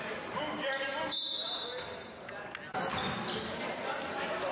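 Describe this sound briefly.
Live basketball game in a school gym: the ball bouncing on the hardwood floor, sneakers squeaking, and players' and spectators' voices, with the echo of a large hall.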